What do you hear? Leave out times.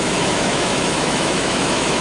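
A steady, even hiss-like noise, unchanging in level, with no separate knocks or rhythm.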